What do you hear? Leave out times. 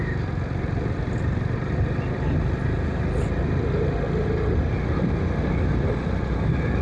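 Road vehicle under way: a steady engine drone with road and wind noise.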